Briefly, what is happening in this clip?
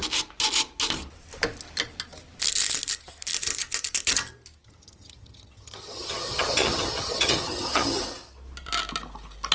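Knife restoration work sounds in quick succession: rubbing, scraping and filing on rusty steel and wood, with many short knocks and taps.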